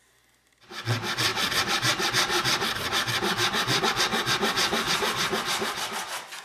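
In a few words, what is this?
handsaw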